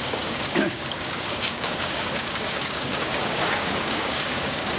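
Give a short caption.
Shaking table (gravity concentrator) running with ore being separated: wash water and slurry flow and splash across the shaking deck in a steady, rain-like hiss, with a few faint ticks.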